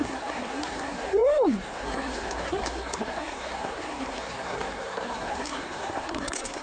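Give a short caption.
Steady sound of running stream water, with a few short falling vocal exclamations ("oh!") and a few faint clicks as the pearl mussel is handled.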